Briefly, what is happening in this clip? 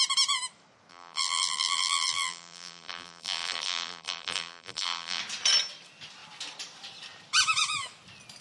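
Young dog whining.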